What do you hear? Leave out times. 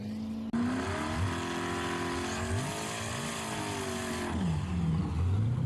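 Boosted drag-race engines at the starting line: the ProCharger-supercharged small-block Ford V8 of a Ford Fairmont and a boosted Camaro being revved.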